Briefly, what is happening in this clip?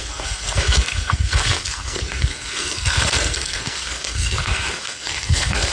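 Footsteps and bodies pushing through dry grass and undergrowth: irregular crackling and rustling of stems and leaves, with low thumps from a hand-held microphone on the move.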